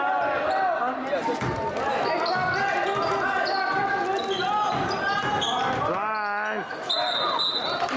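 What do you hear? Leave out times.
Basketball game in a school gym: a ball dribbling and bouncing on the hardwood floor amid players' and spectators' voices, echoing in the hall.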